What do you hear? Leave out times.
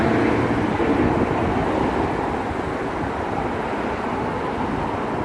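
Outdoor vehicle and traffic noise.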